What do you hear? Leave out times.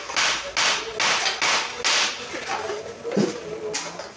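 A board scraped back and forth across the top of a steel concrete-block press mould, levelling the cement mix into the cavities.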